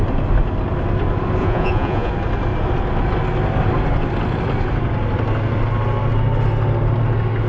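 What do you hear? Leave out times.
M1 Assault Breacher Vehicle on an M1 Abrams tank chassis on the move, its gas-turbine engine giving a steady whine over the clanking rumble of its steel tracks.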